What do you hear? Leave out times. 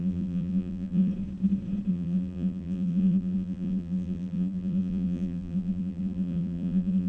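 Steady low machine hum, even in pitch, with a faint hiss above it.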